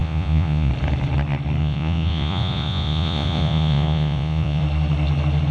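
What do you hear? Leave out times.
A 450-size quadcopter's electric motors and propellers heard from a camera on its frame: a steady layered whine and buzz.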